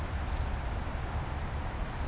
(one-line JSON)
{"title": "hohensaaten/oder: pine forest - the city, the country & me: squeaking pine tree", "date": "2016-03-27 15:49:00", "description": "squeaking pine tree, wind, birds, pusher boat on the oder river getting closer\nthe city, the country & me: march 27, 2016", "latitude": "52.89", "longitude": "14.16", "altitude": "5", "timezone": "Europe/Berlin"}